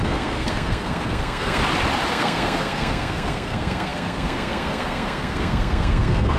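Ocean surf washing and churning in the water below, with wind rumbling on the microphone. A louder wash of water swells up about one and a half seconds in.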